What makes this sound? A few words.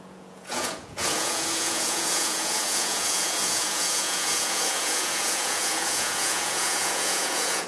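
drill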